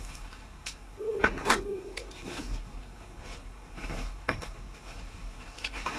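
An unidentified animal calling in the dark around the campsite: one steady, drawn-out call of about a second, starting about a second in. A few short clicks and knocks come before and after it.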